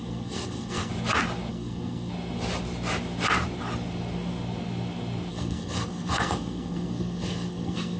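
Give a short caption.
Chef's knife slicing an eggplant into wide diagonal slices on a wooden cutting board.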